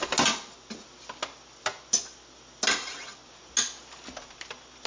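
A spoon stirring beans in a metal pot and knocking against its sides and rim: about a dozen sharp, irregularly spaced clinks and taps.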